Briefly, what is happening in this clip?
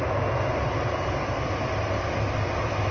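The four CFM56 turbofan engines of an Airbus A340-200 running at taxi power as the airliner rolls past.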